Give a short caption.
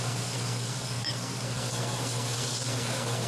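Steady low hum of kitchen machinery, like a ventilation fan or a refrigeration unit, with three light clicks.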